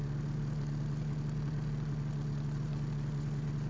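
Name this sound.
snowmobile engine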